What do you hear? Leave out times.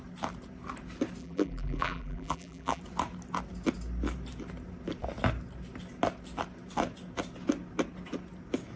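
A lump of white chalk being bitten and chewed close to the microphone.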